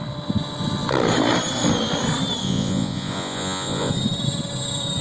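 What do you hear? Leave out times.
Align T-Rex 700 electric RC helicopter flying overhead: a steady high whine from the motor and gears over rotor-blade noise, with the headspeed held at 1850 rpm by a VBar governor.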